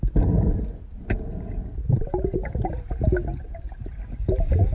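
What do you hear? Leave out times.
Water gurgling and sloshing in repeated surges, heard from a camera underwater, with two brief dropouts where the sound cuts out for an instant.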